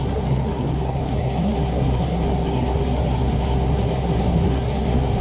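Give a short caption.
Cessna 150's Continental O-200 four-cylinder engine and propeller running with a steady drone on final approach to landing.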